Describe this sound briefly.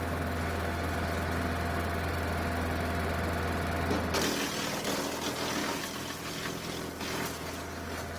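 John Deere 2038R's three-cylinder diesel running steadily, driving a Frontier WC1105 PTO wood chipper.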